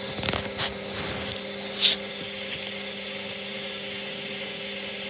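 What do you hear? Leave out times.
Hoover Dynamic Next front-loading washing machine running early in a 90 °C cotton wash: a steady motor hum as the drum turns, with a few clicks and knocks.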